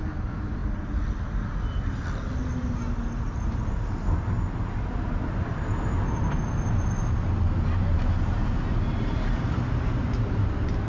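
Street traffic: a steady low rumble of passing cars, swelling as a vehicle goes by about seven seconds in.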